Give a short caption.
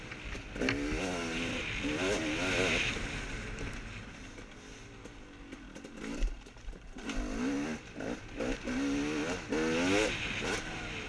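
Dirt bike engine revving up and down again and again as it rides a rough woods trail, with knocks and clatter from the bike over the terrain.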